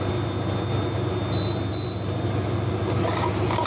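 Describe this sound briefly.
Palm-sugar and fish-sauce caramel sizzling in a cooking pot as it cooks down toward golden brown.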